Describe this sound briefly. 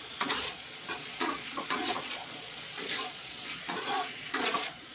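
Pieces of boiled pork intestine hitting hot oil in a pan and sizzling.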